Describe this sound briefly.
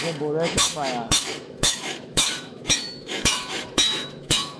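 Hand hammer beating a chaff-cutter (toka) blade on a small anvil.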